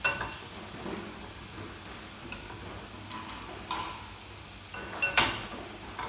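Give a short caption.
Shrimp sizzling in a closed electric contact grill: a steady low hiss broken by irregular sharp pops and crackles.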